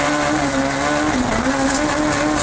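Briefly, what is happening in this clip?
Alfa Romeo MiTo rallycross car's engine at racing speed, heard from inside the cockpit, its pitch climbing and dropping over and over as the driver accelerates and lifts through the lap.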